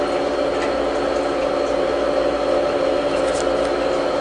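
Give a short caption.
A steady electrical hum of several fixed tones.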